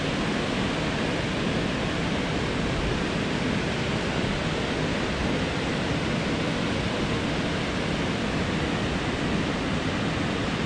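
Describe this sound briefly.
Steady rush of flowing river water, an even noise at constant level with no breaks.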